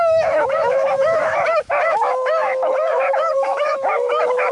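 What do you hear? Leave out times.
Several beagles baying together as they run a rabbit's scent through cover. Their long, overlapping cries keep up almost without a break.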